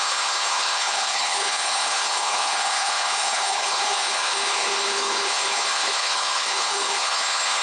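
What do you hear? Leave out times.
DeWalt DW618 router running with a 90-degree V-groove bit, cutting a groove in a wooden sign: a steady, high motor whine over the hiss of the cut.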